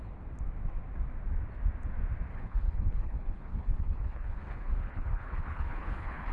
Traffic Sound, Walking on the bridge, Sunny mild weather
Please turn up the volume
Binaural recordings, Zoom H4n+ Soundman OKM II
Taipei City, Zhongshan District, 大直橋(明水路), 16 February 2014